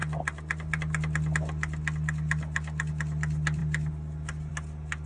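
Hand primer pump on a Paccar MX13 fuel filter housing being pumped rapidly. It gives an even run of clicks, about six a second, that thins out and stops near the end. This is priming the fuel system after a fuel filter change, pumped until it meets resistance. A steady low hum runs underneath.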